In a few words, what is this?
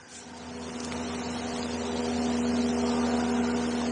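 engine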